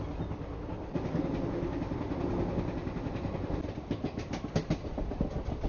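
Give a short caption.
Express train coaches running at speed, heard at an open coach door: a steady rumble with wheels clattering over rail joints and points.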